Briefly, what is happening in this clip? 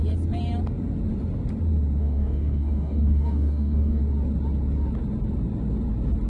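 A car driving, heard from inside the cabin.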